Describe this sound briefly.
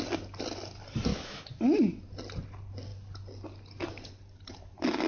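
Takis rolled corn tortilla chips being bitten and chewed: a run of irregular crisp crunches.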